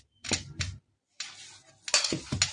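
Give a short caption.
Hands kneading and pressing grated boiled potato against a steel plate, making irregular short squishing and scraping strokes.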